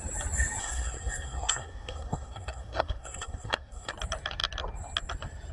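Wagons of a freight train rolling past on the rails: a low rumble with rapid clicks and clacks. A high-pitched squeal comes and goes as the wheels take the curve.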